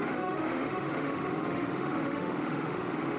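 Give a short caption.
Kitchen towel converting line running.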